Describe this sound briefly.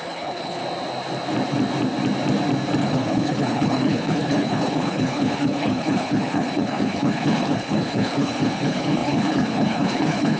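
Metal lathe running with a steady high whine.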